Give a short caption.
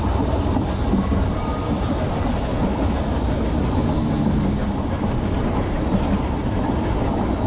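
Vintage Manx Electric Railway tramcar running along its narrow-gauge track, heard from on board: steady running noise of wheels on rails, unbroken throughout.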